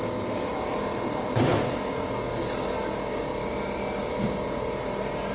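A steady background hum with several held tones, broken once about a second in by a single sharp knock that dies away quickly.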